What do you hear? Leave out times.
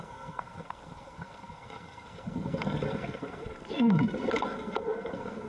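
Scuba diver breathing through a regulator underwater: four bursts of gurgling exhaust bubbles, with fainter hissing inhalations between them.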